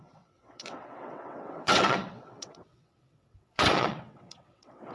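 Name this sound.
pistol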